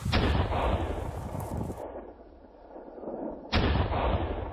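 Two shotgun shots about three and a half seconds apart, each followed by a long fading tail. They are fired at a flushed pheasant: the first knocks feathers off it, the second brings it down.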